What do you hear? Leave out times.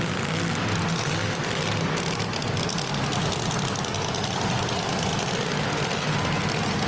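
Monster truck engines running loud, their pitch wavering up and down.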